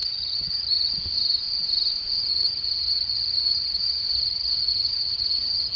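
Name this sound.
cricket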